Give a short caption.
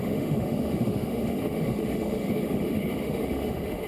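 Cab noise of the narrow-gauge steam tank locomotive Loch as the train slows into a station.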